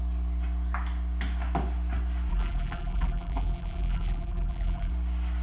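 A utensil tapping and scraping in a plastic mixing bowl as glutinous rice flour is stirred into mashed banana dough: scattered light clicks and scrapes over a steady low hum.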